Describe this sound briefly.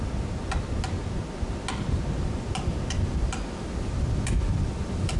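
Pileated woodpecker chiseling into a hemlock trunk to feed.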